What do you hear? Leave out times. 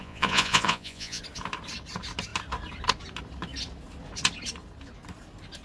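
Small birds chirping in the background, with scattered sharp clicks and snaps as squares of Cadbury Dairy Milk chocolate are broken apart and handled.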